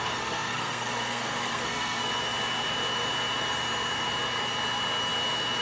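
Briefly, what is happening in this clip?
Electric podiatry nail drill with a rotary burr running steadily, a constant high whine over a rushing hiss, as it grinds thickened toenails down to thin and smooth them.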